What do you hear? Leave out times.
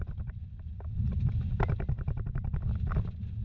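Vehicle driving fast on a rough dirt road, heard from inside the cabin: a steady deep rumble of tyres and engine, with frequent knocks and rattles as it goes over bumps and stones.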